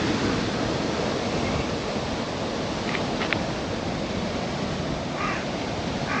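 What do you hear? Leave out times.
Steady outdoor rushing noise, with wind on the microphone.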